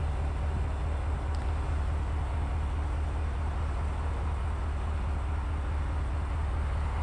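A steady low hum with no change throughout, like a running motor or engine heard close by.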